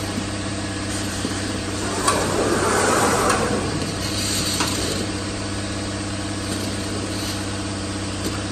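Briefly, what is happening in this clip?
Automated jug palletizer running: a steady low machine hum.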